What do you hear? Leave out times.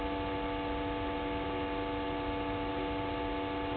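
Steady electrical hum made of several fixed tones over a faint hiss.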